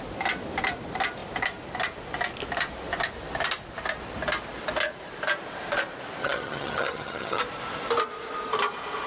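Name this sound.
clock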